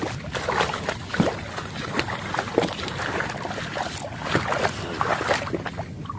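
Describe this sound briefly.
Irregular splashing and sloshing of feet wading through shallow river water.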